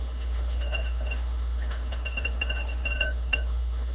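Handheld metal rasp grater grating garlic over a bowl: scattered light metallic clicks and clinks, each ringing briefly, coming more often in the second half, with the sharpest one near the end.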